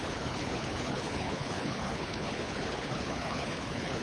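Muddy flash-flood water rushing down a street, a steady, even rushing noise.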